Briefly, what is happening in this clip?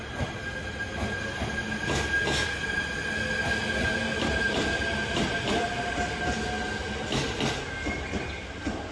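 Shinano Railway SR1 series 100-subseries electric train running past along the platform. Its wheels clack in quick pairs over rail joints, over a steady high tone and a motor whine that rises in pitch.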